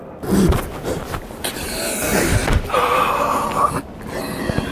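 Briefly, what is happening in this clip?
Crying during a tight embrace: sniffing and heavy, shaky breaths.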